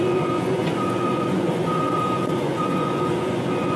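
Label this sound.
backup alarm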